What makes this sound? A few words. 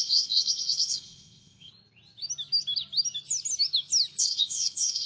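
songbird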